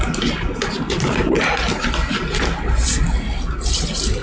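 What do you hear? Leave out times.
Rustling and crinkling of a large printed paper record insert being handled and turned over, with scattered small clicks and taps.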